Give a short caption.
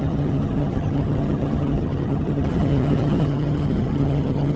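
Steady engine and tire noise of a vehicle driving on a snow-covered road, heard from inside the cabin: an even low rumble with hiss above it.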